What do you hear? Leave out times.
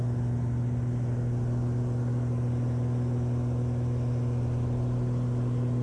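Extra 300S aerobatic plane's Lycoming six-cylinder engine and propeller droning at an even pitch, heard from inside the cockpit.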